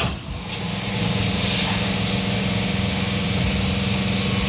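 Class 323 electric multiple unit starting to pull away from a station platform. A few sharp clicks come at the start, then a steady low traction hum sets in about a second in and grows slightly louder.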